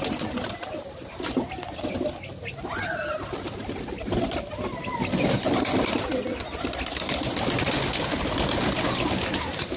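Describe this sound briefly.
Domestic pigeons flapping their wings, in repeated bouts of rapid fluttering wingbeats.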